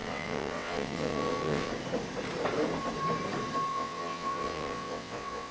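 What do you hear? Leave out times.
Narrow-gauge passenger carriages rolling slowly through a curve. The wheel flanges squeal in one steady note, over a run of clicks from the wheels crossing the rail joints.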